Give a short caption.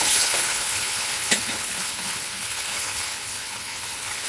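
Diced tomato, onion and jalapeño sizzling steadily in a frying pan.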